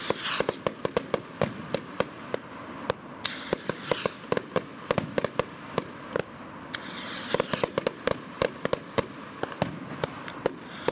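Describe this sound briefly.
Hand-made skyrockets being fired in quick succession.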